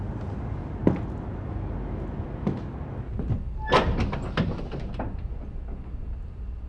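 A closet door being handled and opened: a sharp click, another a moment later, then a quick run of loud rattling clacks about three and a half seconds in, over a steady low room hum.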